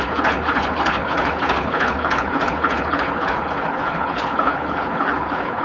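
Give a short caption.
Small narrow-gauge diesel locomotive's engine running steadily at a low, even throb.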